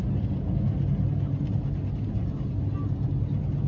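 W-class electric tram running along the rails, a steady low hum from its motors and running gear over the rumble of the wheels on the track.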